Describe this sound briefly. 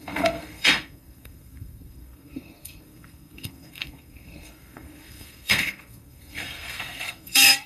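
Metal spoon tapping, scraping and clinking against a ceramic plate while spreading sauce on a flatbread, in scattered light clicks.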